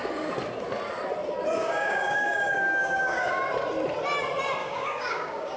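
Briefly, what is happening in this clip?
A rooster crowing.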